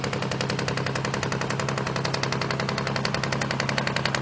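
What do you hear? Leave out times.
Diesel engine of a loaded dump truck running, its exhaust a rapid, even pulsing with a steady low hum. It fades slowly as the truck moves away.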